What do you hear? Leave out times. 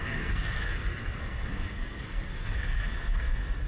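Wind buffeting a GoPro's microphone during a downhill ski run, a low rumble that swells and fades, over the steady hiss and scrape of skis on packed snow.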